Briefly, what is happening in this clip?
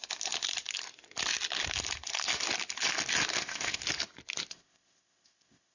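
The wrapper of an Upper Deck Series 2 hockey card pack being torn open and crinkled by hand.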